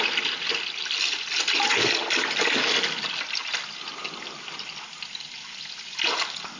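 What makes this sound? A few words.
pouring liquid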